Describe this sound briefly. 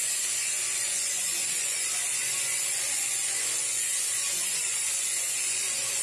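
Steady machinery noise of a metal fabrication shop: a constant high hiss with a faint mechanical hum, no distinct strikes or cuts.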